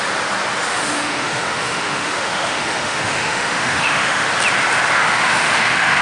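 Outdoor ambience: a steady hiss of wind and rustling leaves with a few faint bird chirps, growing a little louder near the end.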